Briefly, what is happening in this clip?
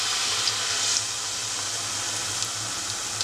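Tempura frying in hot oil in a pot.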